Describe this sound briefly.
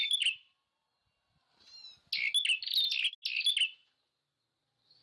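Caged prenjak klawu, a small Indonesian warbler, singing vigorously.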